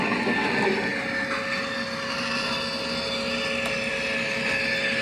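LGB G-scale Krokodil Ge 6/6 I model electric locomotive running, its ESU LokSound decoder playing a steady electric-locomotive whir with a constant hum over the model's own drive.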